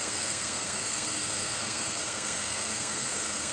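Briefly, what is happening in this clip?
Steady hiss of a hot air rework station blowing onto a flux-covered circuit board while corroded parts are desoldered.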